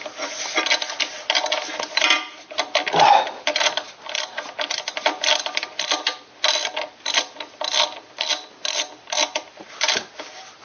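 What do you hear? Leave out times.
Socket ratchet clicking in quick repeated strokes as an intake manifold cap screw is tightened down.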